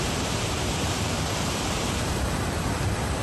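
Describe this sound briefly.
Steady rushing of a large waterfall, a wide curtain of water pouring over a rock ledge into churning water below.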